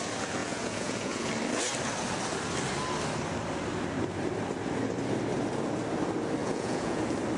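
Heavy wind buffeting the microphone, with motocross bike engines running in the background.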